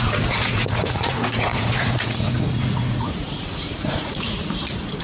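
Yorkshire terriers' claws clicking and tapping faintly a few times on wooden deck boards, over a low steady hum that stops about three seconds in.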